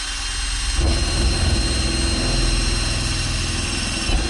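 Power drill with a wood boring bit running at full speed and boring through the wooden gable wall, its motor whining steadily. The bit bites into the wood about a second in, adding a heavy rumble, and the motor winds down as the trigger is let go near the end. It is punching a pilot hole from inside the attic to mark where the gable vent opening goes.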